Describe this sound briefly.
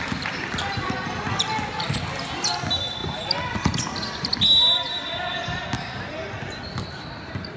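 Indoor basketball game sound in a large, echoing gym: overlapping voices of players and spectators, with a basketball bouncing on the hardwood court.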